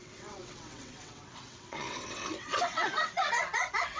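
A person burps about halfway through, then laughs in quick, choppy pulses.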